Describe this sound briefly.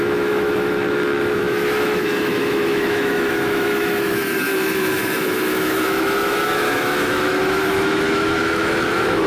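Motorcycle engine running at high, steady revs while riding, its pitch wavering slightly as the throttle eases and opens.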